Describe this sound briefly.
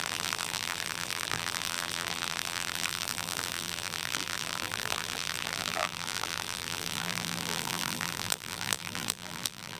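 Battered vegetable fritters deep-frying in a wide pan of hot oil, a dense, steady sizzle.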